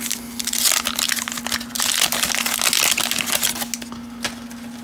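Wax-paper wrapper of a 1989 Fleer baseball card pack being torn open and crinkled by hand: a run of crackling from just after the start to nearly four seconds in, loudest in the middle.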